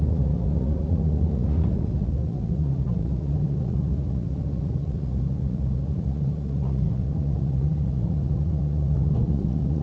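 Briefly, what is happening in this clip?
Bus engine heard from inside the passenger cabin.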